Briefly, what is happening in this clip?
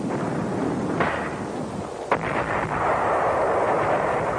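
Artillery barrage mixed with gunfire: a dense, continuous rumble of fire.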